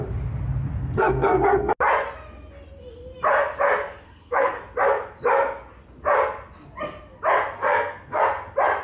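German Shepherd barking repeatedly in short clusters. After a cut the barking carries on indoors as a steady series of about two barks a second. This is reactive barking at another dog.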